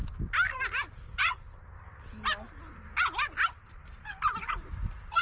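A husky and a small puppy playing, yipping and whining: a string of short, high-pitched yips in quick clusters, with a low rumble underneath.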